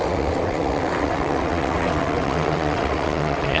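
Steady, even drone of a pack of NASCAR Cup stock cars running together, heard as track sound under the broadcast.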